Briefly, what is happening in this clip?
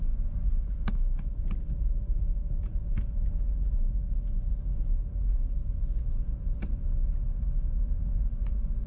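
Car running and rolling on the road, heard from inside the cabin as a steady low rumble with scattered light clicks.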